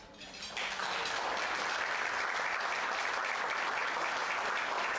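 Audience applauding: clapping breaks out about a second in and holds steady and loud.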